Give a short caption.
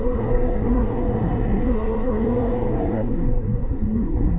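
Toyota MR-S's swapped-in 2ZZ-GE 1.8-litre four-cylinder engine heard from inside the cabin under hard track driving.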